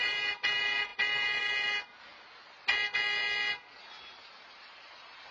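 Car horn honking five times: three blasts in quick succession, the third held longest, then two more after a short pause.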